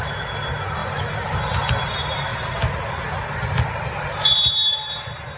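Reverberant din of a large hall full of volleyball courts, with scattered sharp ball hits and bounces. About three-quarters of the way through comes a short high whistle blast, a referee's whistle.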